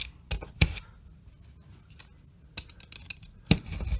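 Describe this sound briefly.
Small hand-tool work on a model railway layout: scattered sharp clicks, light scrapes and small metallic clinks at irregular intervals, a few louder knocks among them, as a tool works the dried filler between the track.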